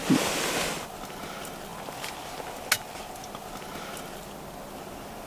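Rustling and shuffling of people moving in a hunting blind for about a second and a half, then low quiet background with one sharp click a little after two and a half seconds in.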